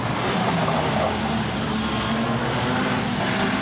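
Production sedan race cars' engines running at an even pace, with no revving, as the field slows under a caution flag on a dirt speedway.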